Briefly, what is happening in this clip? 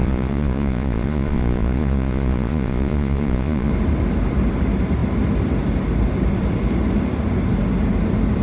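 Cabin noise of a Boeing 737-800 on short final, a steady engine and airflow drone.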